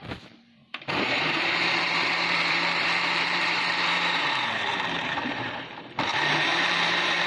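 Electric blender grinding fresh coriander and mint leaves into green chutney. A few knocks, then the motor starts about a second in and runs loudly; its hum sags about midway, jumps back up near the end, and cuts out and back in once just after.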